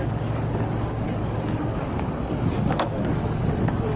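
A boat's engine running steadily, a low hum, with wind on the microphone and a brief click about three seconds in.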